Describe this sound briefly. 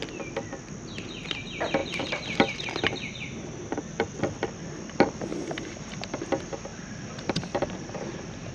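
Clicks, taps and rubbing from hands working a small smallmouth bass and lure free of a wooden landing net, over a steady high insect drone.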